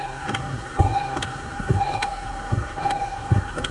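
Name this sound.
car chime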